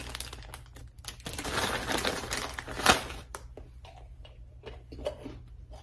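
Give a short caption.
Crinkly plastic wrapper of a cookie packet being handled and opened.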